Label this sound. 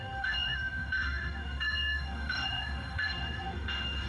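train bell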